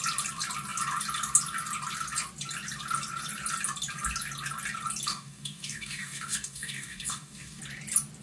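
A cat urinating into the water of a toilet bowl: a steady trickling stream that thins out about halfway through into scattered drips and stops near the end.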